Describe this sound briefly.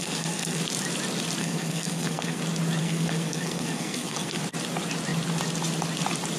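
Meat frying in a small skillet over a wood-burning can stove: a steady sizzle scattered with small crackles and pops.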